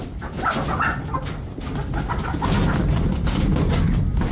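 Hens making a few short calls about half a second in, then a stretch of rustling and scuffling.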